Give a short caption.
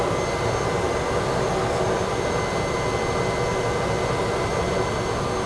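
Cessna Caravan amphibian's PT6A turboprop engine and propeller running steadily at low power while taxiing on water, heard from inside the cockpit.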